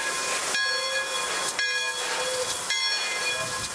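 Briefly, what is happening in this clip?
Pere Marquette 1225, a 2-8-4 Berkshire steam locomotive, working on the move: a loud, steady steam hiss carrying several held high tones, with regular exhaust beats through it.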